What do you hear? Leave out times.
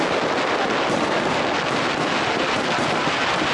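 Aerial fireworks display with many shells bursting over one another in a dense, continuous crackle, with no single boom standing out.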